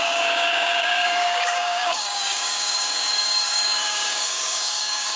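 Countertop jug blender motor running at speed, puréeing fried sweet potato and onion into a thick soup. It is a loud, steady whine that steps down slightly in pitch about two seconds in, and it eases a little near the end.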